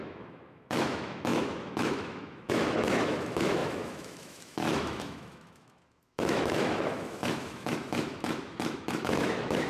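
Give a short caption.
Firework battery firing volleys of aerial shots that burst overhead with bangs and crackle. A few separate bursts come first.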